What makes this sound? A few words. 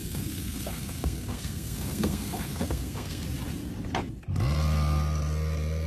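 sizzling meat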